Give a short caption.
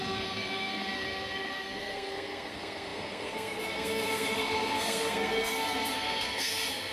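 Indian Railways electric multiple unit (EMU) suburban train passing close by, its electric traction equipment buzzing in several steady tones over the rumble of the coaches.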